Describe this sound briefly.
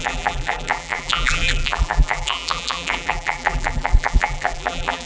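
Fast, wet mouth sounds right up against a microphone.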